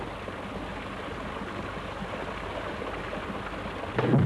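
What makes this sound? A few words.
splash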